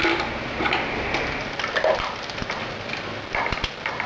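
Scattered light clicks and taps as cover bolts and hand tools are handled at a motorcycle engine's timing cover, with several separate sharp ticks spread through the few seconds.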